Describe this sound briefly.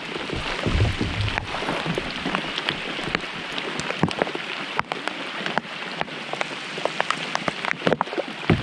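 Steady rain hiss with many sharp, irregular ticks of raindrops striking the plastic bag wrapped around the camera.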